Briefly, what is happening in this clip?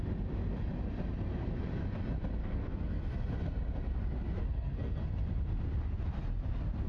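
Freight train cars, covered hoppers and tank cars, rolling past close by: a steady rumble of steel wheels on the rails.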